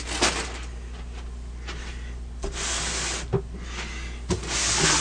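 Packaging being handled: two brief rubbing, sliding rustles, the second a little longer, with a few light knocks between them.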